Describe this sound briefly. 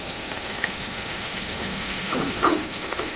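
Leaf-wrapped hilsa fish parcels sizzling steadily in a little hot oil in a steel karahi. A metal spatula scrapes against the pan a few times as the parcels are turned over.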